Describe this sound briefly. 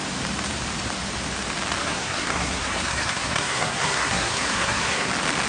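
Steady street noise: an even hiss over a low rumble, swelling a few times as traffic passes.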